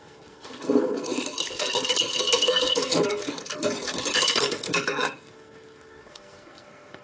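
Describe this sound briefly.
Metal wire whisk beating a thin liquid in a glass bowl.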